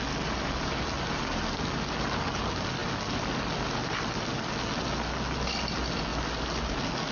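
Shrimp in sauce cooking in a frying pan, a steady sizzling hiss, with a few light clicks of a metal spoon against the pan as it is stirred from about halfway.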